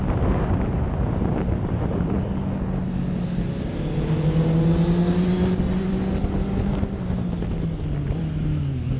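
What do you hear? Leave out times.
Motorcycle engine running under way, its pitch rising and falling with throttle and gear changes.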